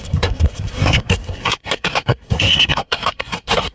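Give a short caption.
Irregular knocks, clicks and scrapes from working a seized Austin-Healey Sprite engine free by hand.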